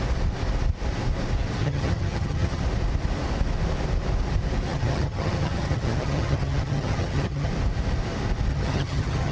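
Steady, loud rushing of wind buffeting the microphone at an open car window, over the low rumble of the Chevrolet car's engine idling.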